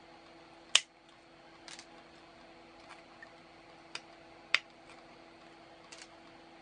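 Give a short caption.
Side cutters snipping the excess wire leads of components off the back of a soldered circuit board.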